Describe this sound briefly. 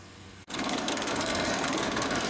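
Drill press running, with a small twist bit boring a first hole through a steel flat bar.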